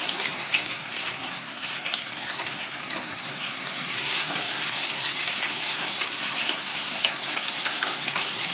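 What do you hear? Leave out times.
Breaded fish cutlets deep-frying in hot oil.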